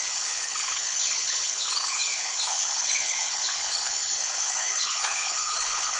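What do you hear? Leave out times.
Outdoor forest ambience: birds calling in short chirps over a steady, high-pitched insect drone.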